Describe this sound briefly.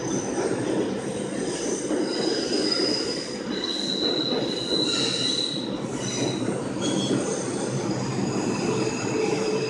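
Bombardier R142 subway train pulling into the station alongside the platform: a steady rumble of wheels on rail with high wheel squeals that come and go, loud throughout.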